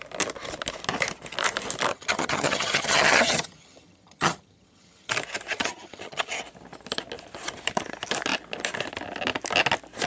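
Clear plastic blister packaging being peeled off its cardboard backing and then crinkled and flexed by hand to free a diecast model, with crackling and scraping. There is a quiet pause broken by a sharp click about four seconds in, then more crinkling and clicking.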